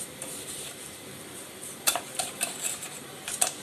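Hands rubbing turmeric and salt into rohu fish steaks on a stainless steel plate. The first half is quiet. From about halfway in, a handful of light clicks and taps of fingers and fish against the metal plate.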